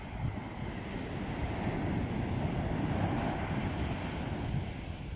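Ocean surf: a wave breaks on a sandy beach and washes up the shore, the rush swelling about two seconds in and easing off near the end.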